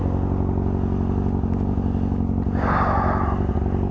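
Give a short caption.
2023 Kawasaki ZX-6R's 636 cc inline-four engine idling steadily at an even pitch.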